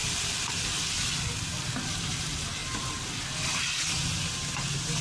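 Chicken pieces sizzling in hot ghee in a metal pot while being stirred with a spoon to brown them. The sizzle swells twice as the pieces are turned, with a few light clicks of the spoon against the pot.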